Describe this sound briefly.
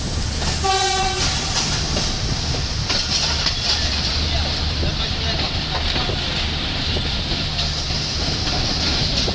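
Passenger train rolling slowly through a station, heard from an open carriage window: a steady low rumble of the carriage and its running gear.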